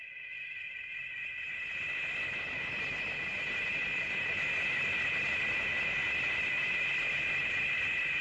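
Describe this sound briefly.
Gamera's kaiju roar: a long, high-pitched screech of several shrill tones at once over a rough, rasping rumble.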